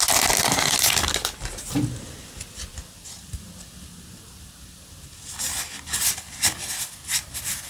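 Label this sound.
foil wrapper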